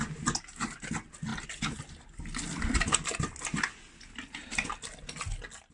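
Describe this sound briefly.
A bear eating rice porridge from a metal feeding bowl makes a run of irregular, short wet eating noises and clicks.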